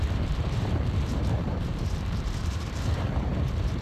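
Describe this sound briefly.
Wind buffeting the microphone: a loud, steady rushing noise with a heavy low rumble.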